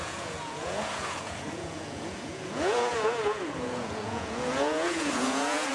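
Motorcycle engine revving hard up and down as it is ridden through stunts, with a sharp rise in revs about three seconds in.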